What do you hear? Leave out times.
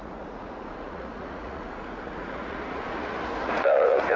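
Air traffic control radio.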